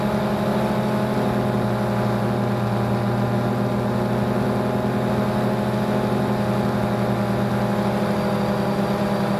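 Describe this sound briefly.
DJI Phantom 2 quadcopter's motors and propellers running with a steady, even hum, picked up close by the camera on board the drone.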